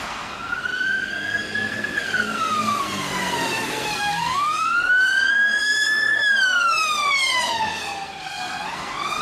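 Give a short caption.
Sirens of UK emergency vehicles (an ambulance, a police car and a fire engine) responding in turn.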